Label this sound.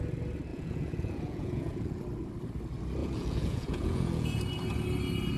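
motorcycle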